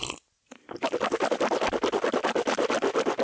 sip and mouth swish
Water sip with mouth swish. Recorded on RE-20 in treated room.
Thank you for using my sound for your project.
bar, drink, drinking, human, liquid, male, man, mouth, mouth-wash, sip, sipping, slurp, swish, swishing, water